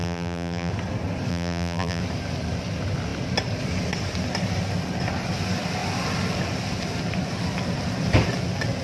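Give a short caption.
Food sizzling on a hot teppanyaki griddle, with metal spatulas scraping and clicking against the steel plate every so often.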